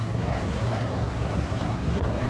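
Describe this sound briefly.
Wading through shin-deep floodwater in falling rain: a steady hiss of rain and wind, with faint sloshing of feet in the water. Under it runs the low hum of an idling truck engine.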